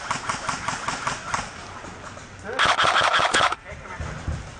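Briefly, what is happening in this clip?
Airsoft electric guns firing rapid full-auto bursts: several strings of fast, evenly spaced cracks.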